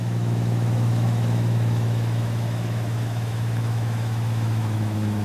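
A machine's steady low hum with a strong deep tone and fainter overtones, swelling slightly then settling.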